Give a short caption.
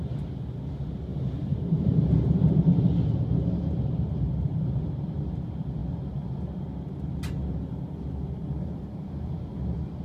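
Cabin noise inside a Shiokaze limited express electric train running at speed.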